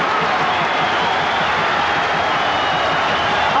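Boxing crowd cheering and applauding, a steady din of many voices and clapping.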